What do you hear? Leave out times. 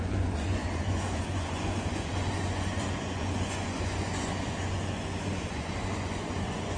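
Double-stack intermodal freight train rolling past: a steady rumble of steel wheels on the rails.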